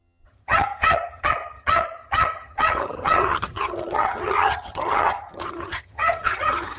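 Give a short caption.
Dogs barking loudly and aggressively in quick runs of barks, several separate recordings cut one after another with brief silent breaks.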